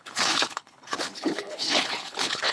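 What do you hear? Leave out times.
Dungeness crabs scraping and clicking against a wire-mesh crab trap as they are pulled out by gloved hands, with irregular rustling and clattering of shells, legs and netting.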